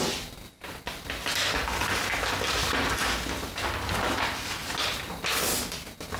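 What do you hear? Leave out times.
Sheets of paper being lifted, turned over and handled, rustling and crinkling in a string of short, irregular scrapes.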